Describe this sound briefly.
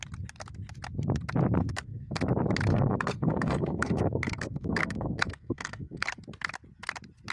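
Soccer ball being juggled.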